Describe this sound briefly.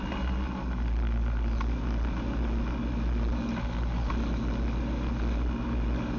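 Quadcopter drone's electric motors and propellers running steadily in flight, heard from the drone's own camera while it carries a loaded garden sprayer. The motor pitch drifts up and down as the throttle is worked, over a steady low rumble.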